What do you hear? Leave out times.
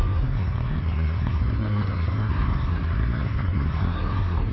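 On-board sound of a motor vehicle under way: a steady engine and road rumble mixed with wind noise, the engine pitch rising briefly several times.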